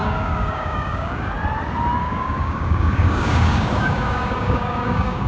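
Fire truck siren wailing as the apparatus drives off in traffic: its pitch falls, rises again about one and a half seconds in, then slowly winds down, over low city traffic rumble, with a brief hiss about halfway through.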